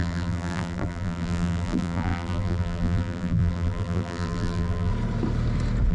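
Steady low rumble aboard a small fishing boat on open water, with a few brief light knocks.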